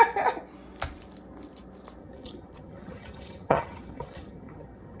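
Spoonfuls of moist cornbread dressing being scooped and dropped into a glass baking dish: faint squishing, a light tap about a second in and a louder thump a little before four seconds.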